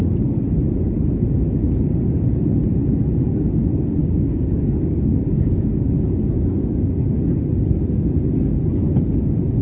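Steady low cabin noise of a jet airliner in flight, the turbofan engines and rushing air heard from a window seat during the descent to land.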